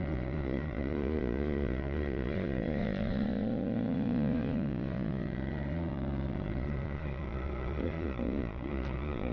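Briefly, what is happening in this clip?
Dirt bike engine revving up and down as it is ridden, its pitch rising and falling again and again through the gears.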